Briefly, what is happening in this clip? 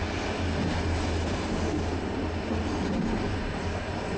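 Moving passenger train heard from inside the carriage: a steady low rumble and hum of the running train.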